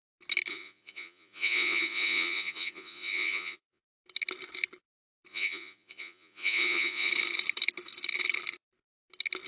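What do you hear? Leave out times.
Bursts of metallic clinking and jingling, like small hard pieces shaken or poured together, with a ringing note.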